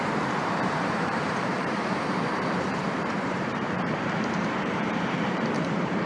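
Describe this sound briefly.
Freight train cars rolling past on an elevated railroad bridge: a steady rumble and rattle of wheels on the rails.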